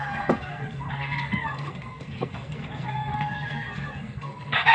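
Chickens clucking, then a rooster crowing loudly near the end, over a low steady hum. A sharp knock sounds at the very start.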